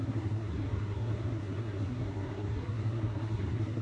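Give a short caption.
Steady low rumble of a lit gas burner under a lidded wok of boiling steaming water, with a steady hum.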